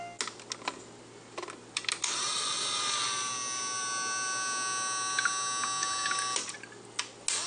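Battery-powered toy coffee machine's small motor running with a steady whine, switched by clicks of its plastic push button. The whine cuts off about six seconds in, followed by a few clicks, and starts again near the end.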